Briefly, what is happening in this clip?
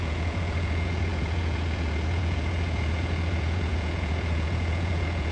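Heavy diesel engines of road-construction machinery idling steadily: a deep, even hum with a thin, steady high whine over it.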